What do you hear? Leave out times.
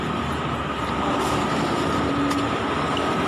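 Steady low rumble of road traffic, with a constant high hum and a few faint clicks over it.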